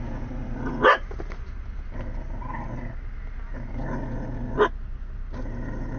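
Dog growling low and steadily, breaking into two sharp barks, one about a second in and another about four and a half seconds in.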